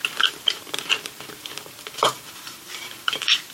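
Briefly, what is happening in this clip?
Paper price tags handled close to the microphone: faint, scattered crinkles and small ticks.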